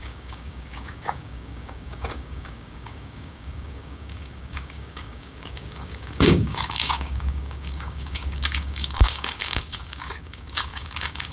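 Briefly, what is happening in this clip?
Slime being handled and squeezed, making dense crackling and popping in spells.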